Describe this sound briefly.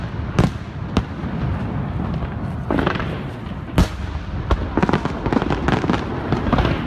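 Aerial fireworks display.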